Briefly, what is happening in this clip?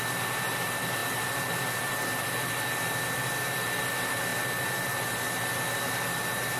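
Handheld gas torch burning with a steady hiss, with a faint steady high tone running through it, as it heats a brass radiator tank and bracket for soldering.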